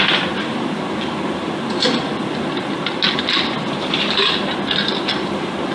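Bar glassware and ice clinking while a cocktail is mixed: one sharp clink about half a second in, then several lighter clinks between about one and a half and four and a half seconds in.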